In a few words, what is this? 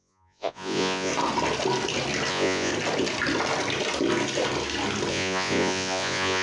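water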